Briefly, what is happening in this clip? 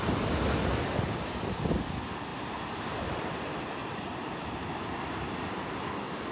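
Gulf of Mexico surf breaking and washing up the beach, with wind buffeting the microphone.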